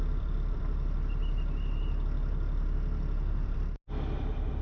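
Heavy truck's diesel engine running steadily at low speed, a deep rumble heard from inside the cab, broken by a split-second gap near the end.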